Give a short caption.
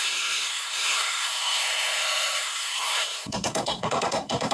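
Drill press motor whining while an 18 mm Forstner bit bores into hardwood, the pitch sagging and recovering as the bit bites.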